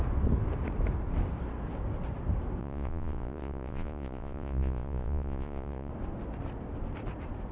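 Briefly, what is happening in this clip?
City street noise: a steady low rumble of traffic, picked up on a body-worn camera.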